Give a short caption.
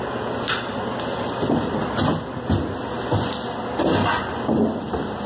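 Wooden shipping crate panels being knocked and pulled loose.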